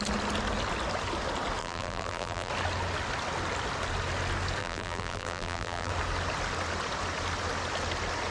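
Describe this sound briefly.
Steady rush of flowing stream water.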